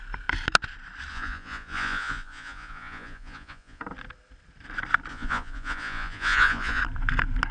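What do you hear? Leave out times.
Mountain bike with knobbly tyres rolling along a tarmac road, heard from a camera mounted on the bike: a steady rushing noise with many small rattling clicks.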